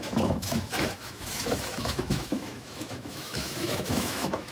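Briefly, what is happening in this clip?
A cardboard box being opened and unpacked by hand: cardboard and packaging scraping, tearing and crinkling, with a few sharp knocks as the box and items are handled.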